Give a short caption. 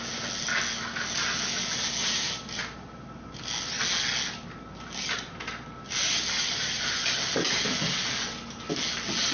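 Small toy R2-D2 robot rolling and clattering on a hard tiled floor, in spells that stop and start, with sharp clicks and knocks.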